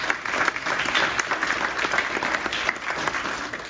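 Audience applauding with dense, steady clapping that fades out near the end.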